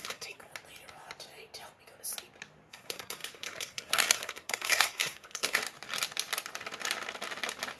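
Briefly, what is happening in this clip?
Close handling noises: rapid clicks and crinkles of a plastic package being handled, mixed with soft whispered speech.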